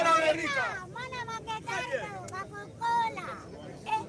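Speech only: a man's loud, raised voice declaiming to a crowd, loudest in the first second, with crowd chatter behind.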